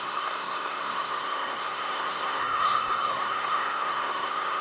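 Small electric sewing machine motor, retrofitted to a New Home treadle machine, running steadily at speed on a variac: a steady whine with the rush of its cooling fan. The freshly rewired motor is working.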